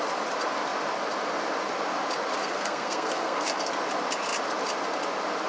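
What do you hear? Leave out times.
Steady, even rushing noise inside the cabin of a Boeing 737-700 on descent: airflow along the fuselage mixed with the hum of its CFM56-7B turbofan engines. A few faint light ticks sit on top of it.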